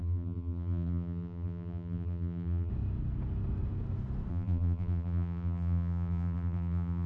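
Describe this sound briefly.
A vehicle engine running steadily as it drives along.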